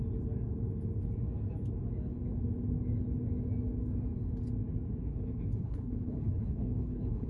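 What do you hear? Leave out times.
Cabin noise of a Boeing 737 MAX 8 taxiing: a steady engine rumble with a constant hum.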